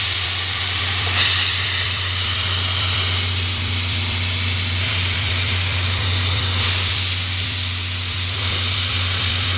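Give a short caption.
C56 steam locomotive letting off steam in a loud, continuous hiss that swells and eases, over a steady low hum.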